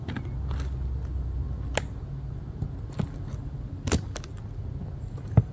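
Footsteps on a forest trail: irregular crunches and small snaps of dry leaves and twigs underfoot, roughly one every second, over a low steady rumble.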